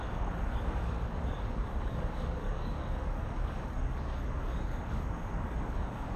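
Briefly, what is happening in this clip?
Outdoor ambience on a walk: a steady low rumble, with short high chirps repeating irregularly through it and a thin steady high tone above.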